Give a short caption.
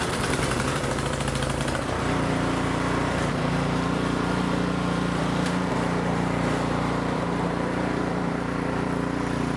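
Ariens Platinum 30 snowblower's single-cylinder engine being started.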